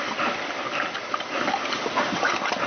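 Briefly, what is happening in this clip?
African wild dogs feeding on a live wildebeest: irregular tearing, chewing and snapping noises, with a few short high squeaks.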